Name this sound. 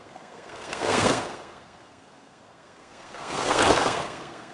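waves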